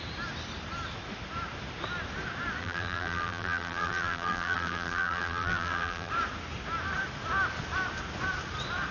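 Birds calling outdoors: a fast, overlapping run of short, arched calls that grows busiest in the middle and thins out toward the end.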